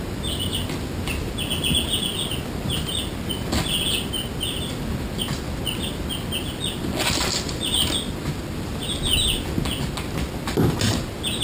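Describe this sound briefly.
Barred Rock and Ameraucana baby chicks peeping faintly, short high peeps in quick little runs.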